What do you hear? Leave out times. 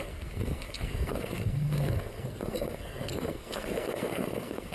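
Footsteps crunching on a packed-snow road scattered with sand and grit: a continuous run of irregular crunches and scuffs.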